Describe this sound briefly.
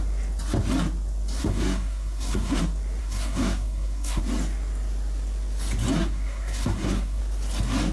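Japanese nakiri knife slicing through tomatoes.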